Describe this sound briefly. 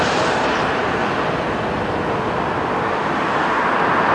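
CAT 374F L crawler excavator with a C15 engine working rubble.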